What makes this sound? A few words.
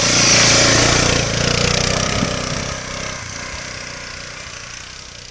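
ATV engine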